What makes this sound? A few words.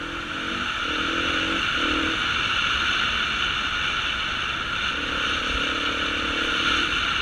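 motorcycle engine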